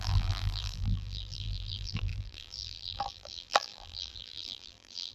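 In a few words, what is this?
birds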